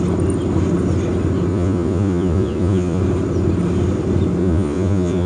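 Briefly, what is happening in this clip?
A small engine running steadily nearby, a low drone with an even pulse, over the faint squirts of milk being hand-stripped from a goat's teat into a plastic bottle.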